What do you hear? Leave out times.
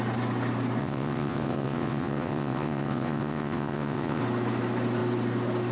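Reef aquarium's pumps and water circulation running: a steady low hum with an even wash of moving, trickling water.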